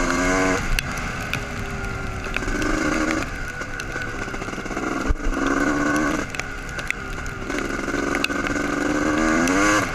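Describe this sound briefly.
Honda CR250R's single-cylinder two-stroke engine under way on a dirt trail, revving up and dropping back over and over as the throttle is worked through the gears. Scattered clicks and knocks ride over it.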